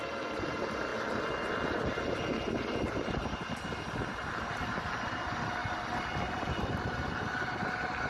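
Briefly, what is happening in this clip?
Riding in a Terra Motors electric rickshaw (toto): a steady rush of wind and road noise, with the faint whine of its electric motor drifting slowly up in pitch.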